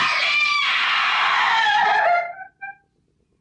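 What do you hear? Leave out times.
A woman screaming in grief.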